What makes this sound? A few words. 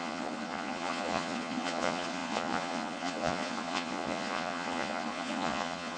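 water splashing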